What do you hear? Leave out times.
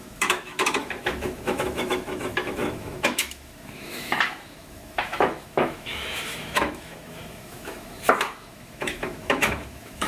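Hands pulling a GeForce GTX graphics card out of a metal PC case: irregular clicks, knocks and scraping of screws, bracket and card against the case.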